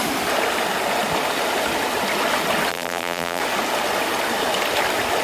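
Shallow river running over stones, a steady rush of water, with one brief sharp click near the end.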